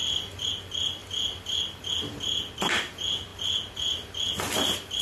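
A cricket chirping steadily, about two and a half short high chirps a second, with a single sharp click about three seconds in.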